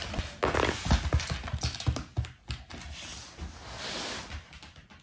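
Irregular soft taps and knocks with some rustling, the sharpest knock about two-thirds of a second in, dying away to quiet near the end.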